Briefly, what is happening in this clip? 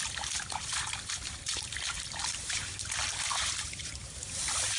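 Feathers being plucked by hand from a dead bird's carcass: a running string of small crackles and clicks as the feathers pull free.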